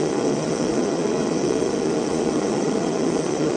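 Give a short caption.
Gas forge burner running with a steady, even rushing noise as a knife blade is heated in its flame for hardening.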